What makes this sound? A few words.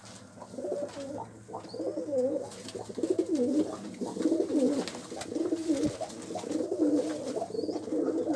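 pigeon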